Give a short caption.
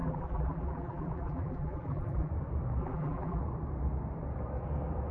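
Steady low outdoor rumble of road traffic.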